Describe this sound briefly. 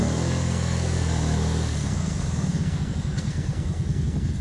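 Kawasaki KVF 750 Brute Force ATV's V-twin engine revved up and down over and over as the quad churns through a deep, water-filled mud rut, with muddy water splashing around it.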